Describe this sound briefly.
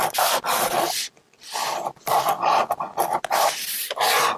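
Pen nib scratching across drawing paper in quick scribbling strokes.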